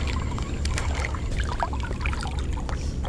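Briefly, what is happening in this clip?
Shallow water lapping and sloshing around a wading angler, over a steady low rumble, with scattered small clicks and drips.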